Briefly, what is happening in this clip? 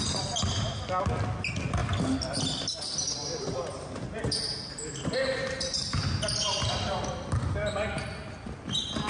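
Basketball game on a hardwood gym floor: the ball bouncing repeatedly, sneakers squeaking, and players shouting, echoing in the large gym.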